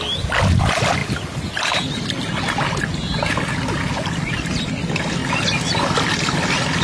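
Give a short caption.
Hands splashing and sloshing through shallow, muddy paddy-field water while groping for fish.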